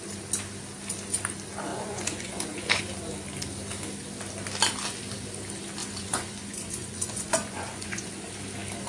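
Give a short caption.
Hot oil sizzling around murrel fish steaks shallow-frying in a nonstick pan, a steady hiss with many small sharp pops and crackles throughout.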